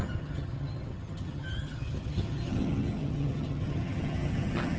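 A motor vehicle's engine running on the road, a low rumble that grows louder over the second half.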